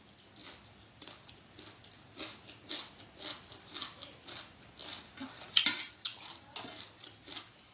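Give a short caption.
Close-up crunching and chewing of a raw cucumber.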